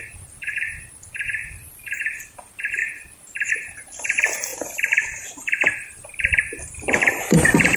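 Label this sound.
bird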